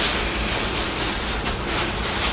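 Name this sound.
bag rustling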